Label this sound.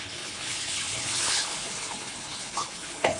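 frying food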